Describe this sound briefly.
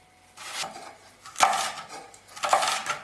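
Kitchen knife cutting an onion on a wooden cutting board.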